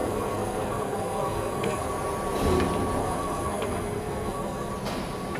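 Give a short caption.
Plastic film water squeezer (dewatering machine) running with a steady mechanical hum and a high whine, with scattered knocks.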